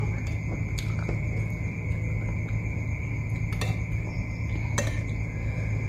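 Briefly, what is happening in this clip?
Close-up chewing and gnawing on chicken feet, with a few sharp clicks scattered through. A steady high tone and a low hum run underneath.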